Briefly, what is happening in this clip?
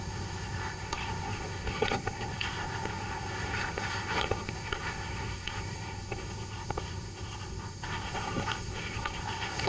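Rattling, clicking and scraping of a harness-mounted action camera and paraglider harness during a tandem landing, over steady rushing noise.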